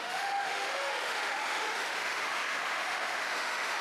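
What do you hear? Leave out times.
Audience applauding, steady throughout.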